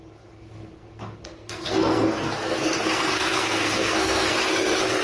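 A 2009 Roca Victoria toilet flushing a bowl packed with toilet paper and kitchen paper: a few faint clicks, then about two seconds in the rush of water starts and runs on steadily.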